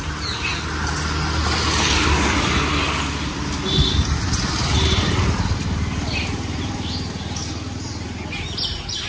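A motor vehicle's engine going by, its hum growing louder, peaking and then fading away, while small birds chirp briefly now and then, more often near the end.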